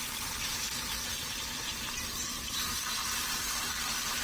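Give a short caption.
Pieces of marinated carp sizzling as they are lowered into hot olive oil.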